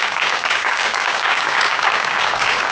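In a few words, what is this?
applause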